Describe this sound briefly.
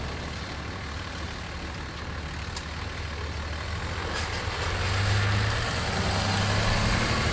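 Pickup truck towing a large dump trailer drives past.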